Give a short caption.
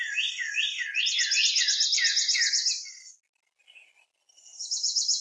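Birds calling together.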